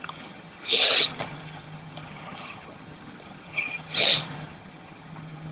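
Two short, sharp breaths through the nose, about three seconds apart, in an otherwise near-silent room.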